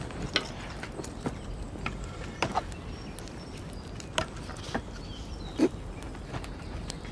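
Scattered small cracks and clicks of wood, irregular and a second or so apart, over faint outdoor forest ambience, with a few faint high chirps around the middle.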